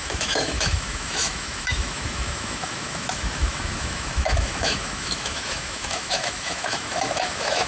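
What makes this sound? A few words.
clicks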